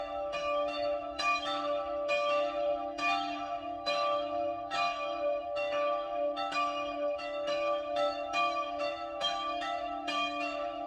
Altenberger Dom - church bells, evening service
churchbells of the Altenberger Dom callin g for evening church service